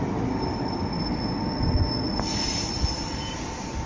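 Roslagsbanan light-rail train running past the platform: a steady rumble of wheels and motors, with a thin high squeal from about half a second in to three and a half seconds, and a short hiss near the middle.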